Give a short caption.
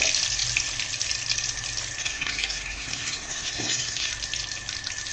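Mustard seeds, dried red chillies, garlic and shallots frying in sesame oil in an aluminium kadai: a steady sizzle with fine crackling, fading slightly.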